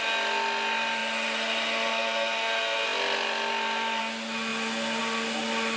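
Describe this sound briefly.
CNC mill thread-milling a bore in a metal block: the spindle and axis drives run with a steady whine of several tones over the hiss of cutting.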